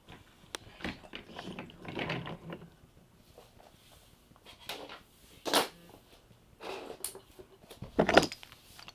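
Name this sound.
clattering objects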